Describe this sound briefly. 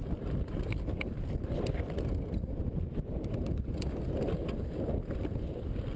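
Downhill mountain bike descending a dirt trail: wind buffeting the camera's microphone and tyres rolling over the ground, with frequent clattering knocks from the bike over bumps.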